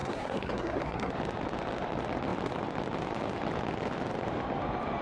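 Fireworks crackling densely and without a break: many small sharp pops running together into a steady crackling hiss, with no big booms.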